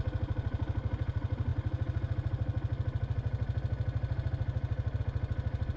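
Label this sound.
motorcycle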